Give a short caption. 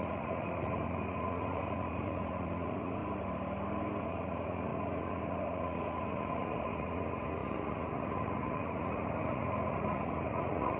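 Walk-behind gas lawn mower's small engine running steadily at a constant speed.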